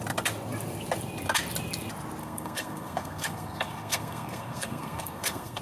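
A knife whittling the end of a wooden leg, each stroke a short, sharp click, about one to two a second. The tenon is being thinned down to a sawn stop cut so that it fits a drilled mortise hole.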